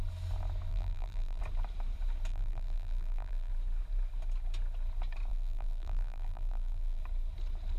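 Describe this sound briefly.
Fishing boat's engine running under way, a loud, steady low rumble, with scattered clicks and knocks from gear on deck.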